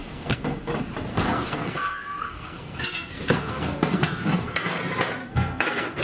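A blanket-covered wooden baby cradle being rocked by hand on the floor, its wood knocking and clacking over and over in an uneven rhythm of about two knocks a second.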